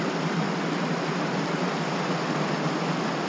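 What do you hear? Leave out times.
Mountain stream white water rushing over boulders: a steady, loud rush of falling water.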